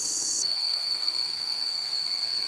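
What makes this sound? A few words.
insects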